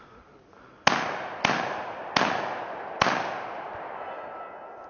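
Four shotgun shots fired in quick succession, under a second apart, each trailing off in a long echo.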